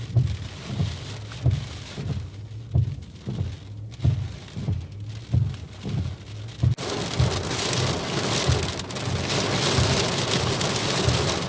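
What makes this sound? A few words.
rain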